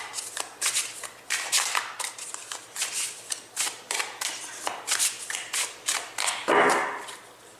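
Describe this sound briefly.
A tarot deck being shuffled by hand.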